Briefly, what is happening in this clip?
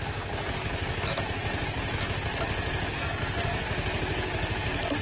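Engine-driven table saw running steadily.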